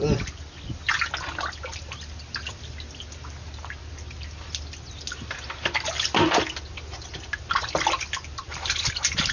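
Scattered splashes and drips of water, with one louder splash about six seconds in.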